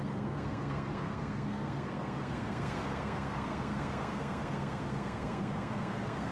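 Road traffic: a steady low engine hum, with a box truck driving past about halfway through.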